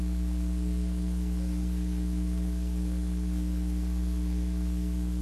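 Steady low electrical hum, a mains-type buzz, with a faint hiss over it and nothing else happening.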